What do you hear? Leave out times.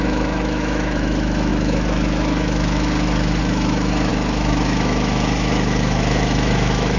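Small boat's motor running steadily under way.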